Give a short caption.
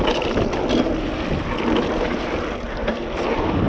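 2019 Trek Roscoe 8 27.5-plus mountain bike ridden fast downhill on a dirt trail: tyres rolling on packed dirt with frequent rattles and knocks from the bike over bumps, and wind rushing over the microphone.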